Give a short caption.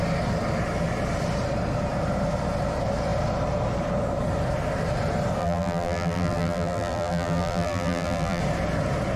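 High-pressure drain jetter running, with water jetting through the drain line.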